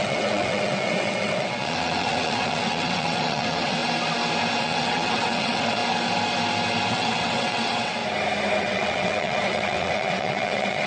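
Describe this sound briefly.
Workshop machinery running steadily, a motor hum with several steady tones. The sound changes abruptly a few times as one machine's running gives way to another's.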